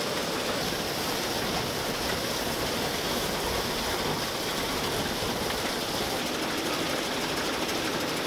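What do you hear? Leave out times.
Allis-Chalmers Gleaner M2 combine running as it harvests soybeans: a steady, dense noise of engine and threshing machinery.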